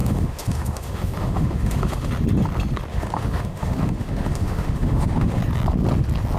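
Hooves of a ridden horse clip-clopping as it walks along a trail, a continuous run of uneven steps.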